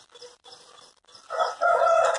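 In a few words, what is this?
rooster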